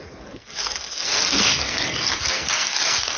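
Footsteps crunching through dry fallen oak leaves, starting about half a second in and going on as an irregular run of crackles.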